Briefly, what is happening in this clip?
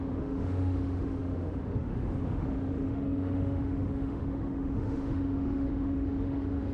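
Motorboat engine running steadily with a constant hum, under the rush of the wake and wind on the microphone.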